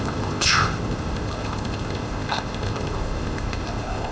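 Water trickling and lapping around a camera held at the water's surface, with one splash about half a second in and a few light ticks.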